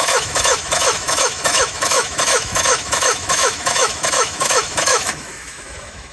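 Yamaha 150 four-stroke outboard turned over by its electric starter with the spark plugs removed for a compression test: an even, rhythmic chugging about three times a second that stops abruptly about five seconds in.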